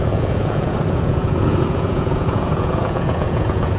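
Motor scooter engines running with a steady low rumble.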